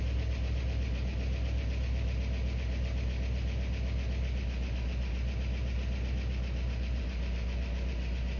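1968 Ford Bronco engine on a FiTech Go Street throttle-body fuel injection system idling steadily, just after its first start in ten years. The idle eases from about 950 to about 900 rpm as the EFI settles it to a low idle, which the owner takes for the system learning.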